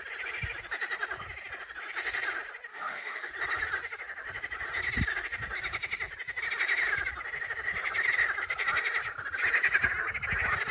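A chorus of frogs calling continuously, a dense pulsing croak that swells and fades in waves.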